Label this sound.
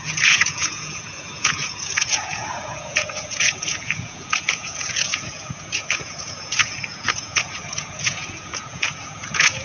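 footsteps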